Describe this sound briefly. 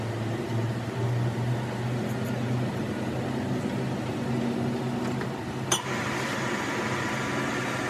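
Metal lathe humming steadily with its spindle stopped.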